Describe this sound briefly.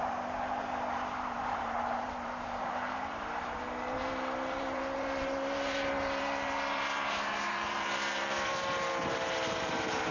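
ASP 400 radial engine of a large radio-controlled F4U Corsair model in flight, running steadily with its propeller.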